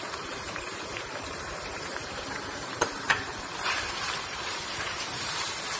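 Beef mince in tomato sauce sizzling steadily in a non-stick frying pan. Two light clicks come a little past halfway, then a spatula stirs the mixture and the sizzle grows slightly louder.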